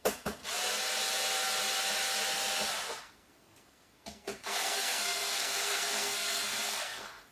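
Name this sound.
power screwdriver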